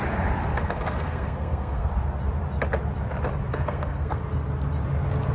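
A few scattered light clicks and taps, most of them in the second half, over a steady low rumble.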